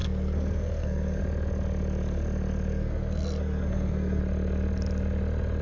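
Fishing boat's engine running steadily while trolling, a low even drone, with three short high-pitched bursts over it.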